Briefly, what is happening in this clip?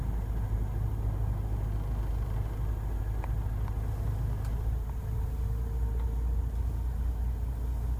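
Fishing boat's engine running with a steady low drone, heard from inside the wheelhouse.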